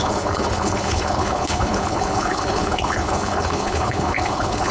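Bolognese sauce simmering in a frying pan: faint bubbling with a few small scattered pops over a steady hum.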